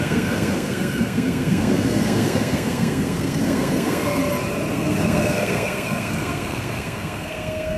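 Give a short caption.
A Twindexx double-deck electric multiple unit runs past along the platform. High whining tones slowly shift in pitch over the rumble of its wheels on the rails.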